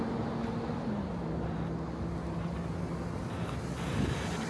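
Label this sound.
traffic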